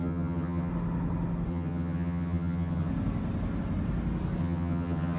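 Bugatti Chiron's quad-turbo W16 engine running steadily at low speed, a constant hum with low rumble heard from inside the cabin.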